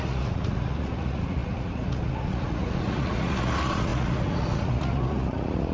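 Motorbike riding along a road: a steady engine rumble mixed with wind buffeting the microphone.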